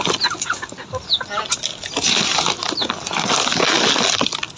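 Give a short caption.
A flock of native chickens clucking while pecking at scattered feed, with irregular short taps and scratching on the gravel.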